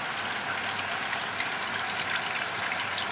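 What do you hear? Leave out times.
Hot oil sizzling steadily around two whole mujair tilapia dry-frying in a nonstick wok.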